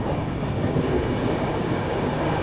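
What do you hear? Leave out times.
Passenger express train running, heard from an open coach door: a continuous rumble of wheels on the rails, with irregular clicks over rail joints and points and a steady high whine over it.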